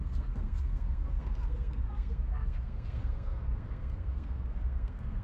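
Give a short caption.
Outdoor street ambience: a steady low rumble throughout, with faint voices of a few passers-by heard now and then.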